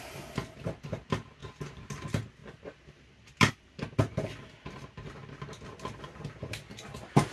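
Small clicks and taps of hands handling an airsoft gearbox shell and its screws on a tabletop, with a sharper click about three and a half seconds in and another near the end.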